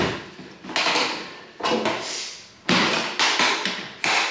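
Ceramic toilet pan being worked forward off its fixing: about six sharp knocks and scrapes in a row, each dying away over about half a second.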